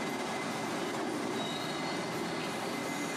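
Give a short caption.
R68 subway train in a station.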